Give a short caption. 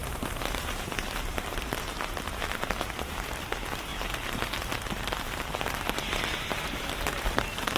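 Steady rain falling, a dense patter of drops over an even hiss.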